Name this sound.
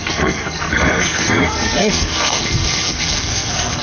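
horse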